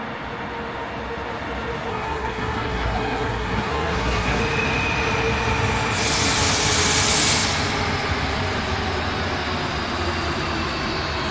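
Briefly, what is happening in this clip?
Electric commuter train pulling into an underground station and braking.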